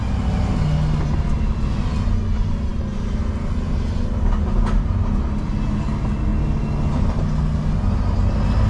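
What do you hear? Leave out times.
Garbage truck's diesel engine and drivetrain heard from inside the cab while driving slowly, the engine note rising and falling several times.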